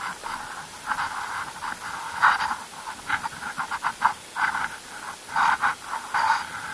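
A person breathing hard in uneven, muffled bursts while scuffing over rock on foot.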